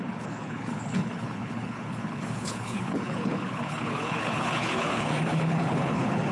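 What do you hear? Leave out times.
Steady rumble of road traffic.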